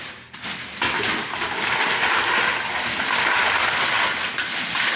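Plastic bag of ice crinkling as it is torn open, then ice and water tumbling out of the bag into a plastic bucket, starting sharply about a second in.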